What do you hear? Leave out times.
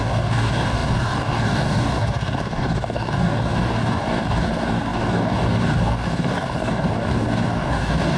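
Mil Mi-8-type transport helicopter hovering low to land, its rotor beating steadily under a turbine whine.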